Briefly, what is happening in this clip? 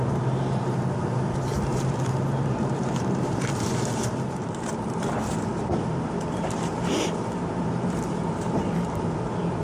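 Steady low background hum and rumble.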